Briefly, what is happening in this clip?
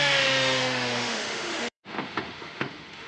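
Stihl chainsaw cutting into a log, its engine pitch dipping and rising again and again as it bogs under load and revs back up.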